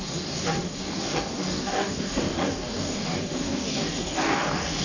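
Steady steam hiss and low rumble inside the cab of a Baldwin 2-8-2 steam locomotive, with a few light knocks; the hiss swells louder about four and a half seconds in.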